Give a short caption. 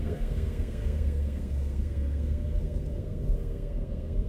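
A car driving on a snow-covered road: a steady low rumble of engine and tyres, with a faint knock or two along the way.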